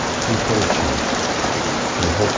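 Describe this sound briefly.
Steady rain falling, an even hiss, with a few faint low sounds beneath it.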